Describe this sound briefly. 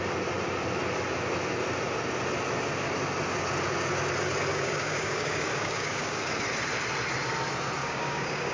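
Alsthom diesel-electric locomotive running loud and steady as it pulls the train out and passes close by.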